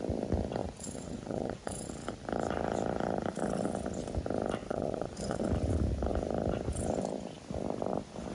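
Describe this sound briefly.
Siamese kitten purring steadily while its chin and neck are stroked.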